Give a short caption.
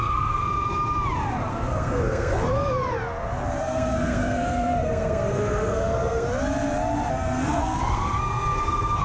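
Armattan Rooster racing quadcopter's brushless motors and propellers whining as heard from its onboard camera. The pitch rises and falls continuously with the throttle, over a steady low rumble.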